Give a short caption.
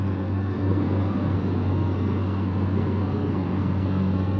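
Kubota DC-70 rice combine harvester running steadily under load while cutting rice, its diesel engine droning evenly.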